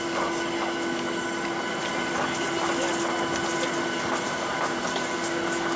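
Cabin noise of a Boeing 737-900ER taxiing, its CFM56 engines idling with a steady hum and whine, and occasional light clicks and knocks.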